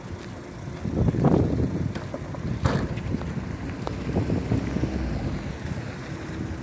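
Wind buffeting the microphone: a low rumble that gusts, strongest about one and a half seconds in, with a short sharp knock about three seconds in.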